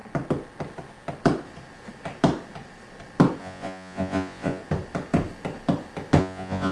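Irregular light taps and knocks of hands on the barbecue sauce jar and the countertop, one or two louder knocks a second among quieter clicks.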